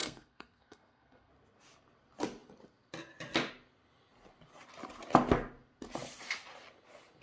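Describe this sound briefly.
Cardboard gift box being handled and its lid pulled off, in a series of separate scrapes, rustles and tearing sounds.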